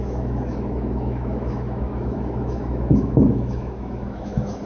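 Marker pen scratching faintly on a whiteboard over a steady low electrical hum, with a couple of brief low knocks about three seconds in and again near the end.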